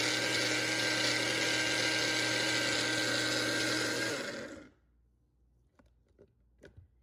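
Mainstays 220-watt personal blender running steadily as it blends pomegranate, then spinning down and stopping about four and a half seconds in as the button is let go. A few faint clicks follow.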